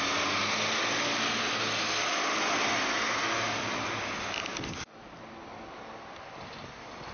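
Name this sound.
fire engine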